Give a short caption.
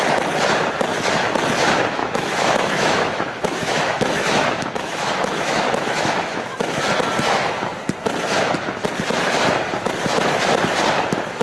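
Fireworks display firing a dense barrage.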